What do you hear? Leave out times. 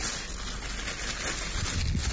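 A hand in a thin plastic glove kneading moist grated cassava mixture in a stainless steel bowl: irregular rustling of the glove and squishing of the mix.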